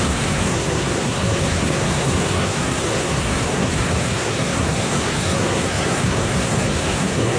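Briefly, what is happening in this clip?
Waterfall: steady rushing of falling water.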